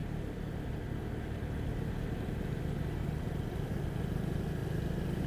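Steady low drone of a motor vehicle's engine while driving, with road and wind noise.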